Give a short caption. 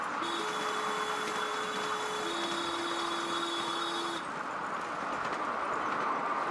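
Ride-on miniature railway train running, a steady rattle and rumble of the wheels on the rails heard from aboard the carriages.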